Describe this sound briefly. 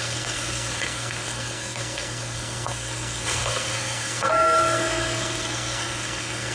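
Seasoned chicken pieces sizzling as they go into hot oil and burnt curry in a metal pot, a steady frying hiss as they are scraped in from a glass bowl and stirred with a spoon.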